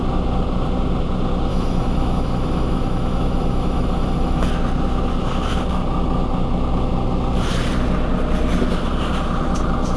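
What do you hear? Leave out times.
Heuliez GX 127 city bus's diesel engine idling steadily while the bus stands still.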